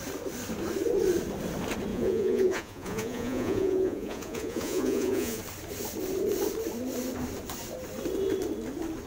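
Domestic pigeons cooing over and over, several birds overlapping, with low coos about once a second.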